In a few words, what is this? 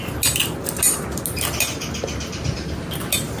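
engine parts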